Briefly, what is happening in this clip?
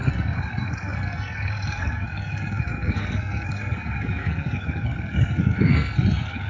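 Farm tractor engine running steadily under load as it pulls a tillage implement through ploughed soil, with a low rumble and a steady whine.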